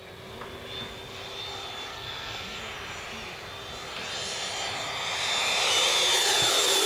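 Freewing JAS-39 Gripen RC jet's 80mm electric ducted fan flying by: a high whine that grows steadily louder as the jet comes closer, its pitch starting to drop near the end as it passes.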